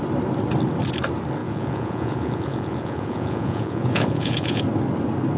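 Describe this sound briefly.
A car driving on a road: steady tyre and engine noise.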